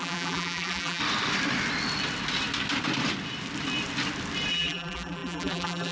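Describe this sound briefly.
Uttapam sizzling on a hot flat griddle, a steady hiss, with scattered sharp clicks and knocks.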